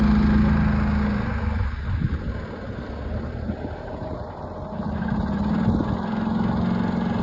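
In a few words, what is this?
vehicle engine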